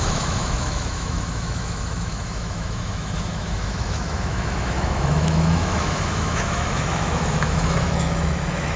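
Ford F-550 flatbed truck's engine running as the truck drives away, a low steady engine note that rises briefly about five and a half seconds in. A short, sharper sound comes near the end.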